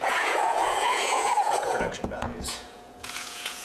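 Handling noise from a camera being moved and set down on a desk: about two seconds of loud rubbing and rustling, then a few light knocks as it settles.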